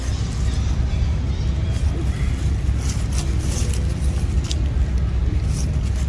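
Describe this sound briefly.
Dry fallen leaves crackling and rustling in short, scattered clicks as monkeys move and forage in the leaf litter, over a steady low rumble.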